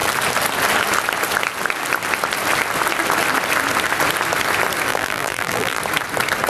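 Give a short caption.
Audience applauding.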